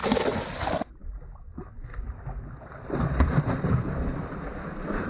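Water sloshing against the boat with wind on the microphone. From about three seconds in, louder splashing as a hooked cero mackerel thrashes at the surface while it is being gaffed.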